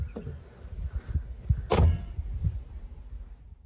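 One loud, sharp bang about two seconds in, over a low, uneven rumble.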